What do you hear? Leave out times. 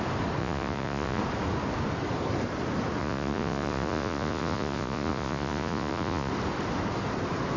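Fast mountain river running over rocks: a loud, steady rush of water with no breaks.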